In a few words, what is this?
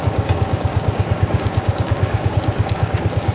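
tractor engine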